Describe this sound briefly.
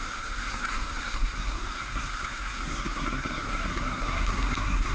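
Adventure motorcycle riding on a gravel track, its engine running under a steady wind rumble on the camera's microphone.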